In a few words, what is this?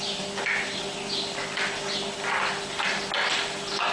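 palette knife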